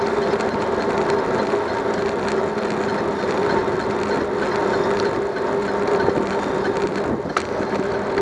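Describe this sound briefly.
Steady rolling noise of a bicycle ridden on pavement, picked up by a camera mounted on the bike: a continuous rumble with a constant hum and scattered clicks and rattles.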